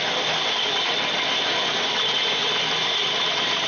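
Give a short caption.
Electric drill running, boring a twist bit down through a steel plate.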